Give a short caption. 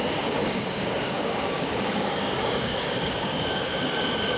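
Siemens electric suburban train (EMU) running past on the rails with a steady rumble.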